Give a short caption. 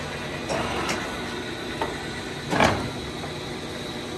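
Metal clicks and clunks from the carriage handwheels and levers of a large Poreba engine lathe being worked by hand.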